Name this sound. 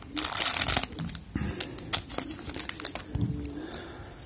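card pack wrapper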